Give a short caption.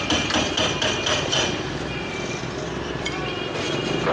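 Hydraulic breaker on a Hitachi excavator pounding a concrete building.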